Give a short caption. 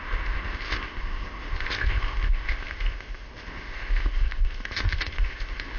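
Mountain bike riding fast down a rough dirt-and-stone singletrack: tyres rolling over gravel and the bike rattling, with frequent sharp knocks as it hits rocks and bumps. Low wind rumble on the camera's microphone runs underneath.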